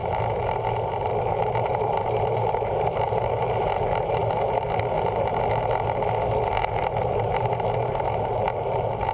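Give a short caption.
Steady rushing wind and road noise on the microphone of a camera riding on a road bike.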